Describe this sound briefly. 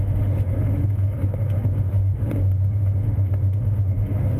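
Steady, loud low rumble of wind buffeting and road vibration picked up by a seat-post-mounted GoPro Hero 2 on a moving bicycle.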